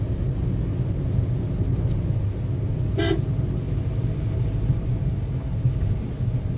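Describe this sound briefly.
In-cabin sound of a Maruti Suzuki WagonR's 1.0-litre three-cylinder petrol engine running as the car drives, with a steady low rumble of engine and tyre noise on a wet road.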